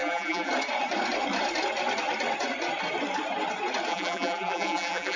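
Tractor-mounted trencher cutting a trench in dry soil: a steady, dense clatter of the cutter chewing through earth and throwing out soil and stones, with the tractor engine running underneath.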